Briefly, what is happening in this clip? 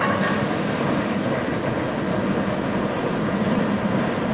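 San Francisco cable car running down its track towards the listener, a steady rumble of rails and the cable in its slot that grows gradually louder as it approaches.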